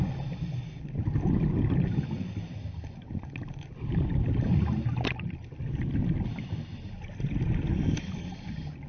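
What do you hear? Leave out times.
Scuba diver's regulator breathing heard underwater.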